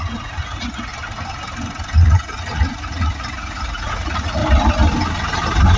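New Holland tractor's diesel engine running as its front plough blade pushes through deep snow, with short low thumps about two seconds in and again near the end.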